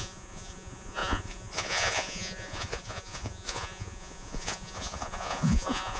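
Scattered light clicks and rattles of something small being handled, with a short low thump near the end.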